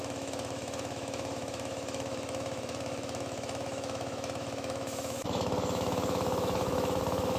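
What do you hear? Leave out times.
Air compressor running steadily to feed a spray gun, its steady motor pitch holding throughout.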